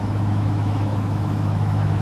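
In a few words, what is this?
engine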